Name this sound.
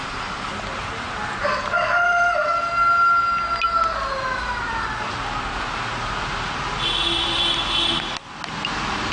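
animal call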